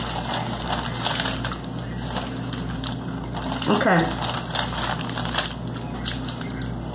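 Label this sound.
snack wrapper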